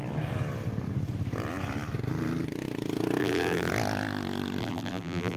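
Several motocross dirt bikes racing past, their engines revving up and falling back again and again as the riders work the throttle and shift, with one long rise in pitch about midway.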